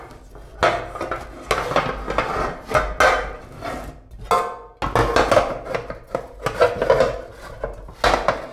Sound effects > Objects / House appliances
metal pans handling and tweaking
Tweaking a pile of 3 metal pans (1 pizza pan and 2 cake pans). Recorded with Zoom H2.